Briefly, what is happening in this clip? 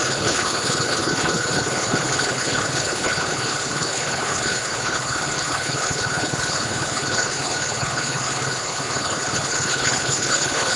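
1994 Chevrolet S10 Blazer's 4.3-litre V6 idling steadily, running on a newly replaced CPI spider injector, with a steady high whine over the engine note.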